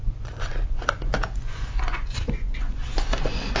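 Cardstock rustling with small scattered taps as fingers press a paper label onto a cardstock pillow box, the handling getting busier in the second half.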